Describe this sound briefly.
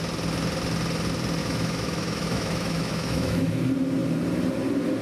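A 427 cu in LS3 stroker V8 with Holley Sniper EFI running on an engine dyno.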